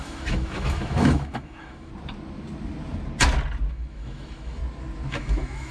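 Electric forklift cab: scattered clunks and knocks as the operator settles into the seat, with one sharp bang about three seconds in, over the truck's low rumble.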